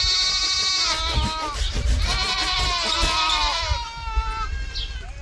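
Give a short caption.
Several goats bleating in overlapping, quavering calls.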